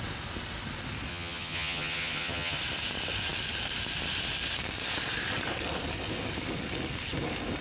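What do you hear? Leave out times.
Beef steak searing in a hot iron skillet over a wood fire.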